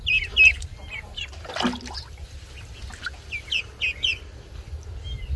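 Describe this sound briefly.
Ducklings peeping in short high bursts while they paddle and dabble in a water-filled jar, with light splashing throughout.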